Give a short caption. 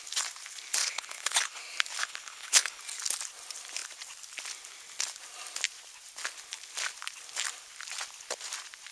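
Footsteps crunching and scuffing on a stony dirt road at a steady walking pace.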